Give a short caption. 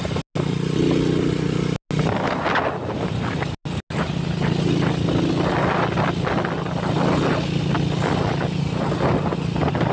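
Small motorcycle engine running steadily under way, its hum shifting a little in pitch, with a constant rushing noise of wind and road.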